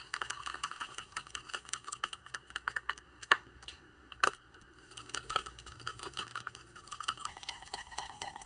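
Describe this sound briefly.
Precision screwdriver driving small screws into a laptop's back cover, with irregular light clicks and scraping as the bit turns and the panel is handled.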